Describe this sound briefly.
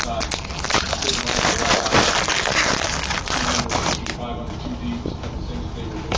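Foil trading-card pack wrappers crinkling and cards being handled.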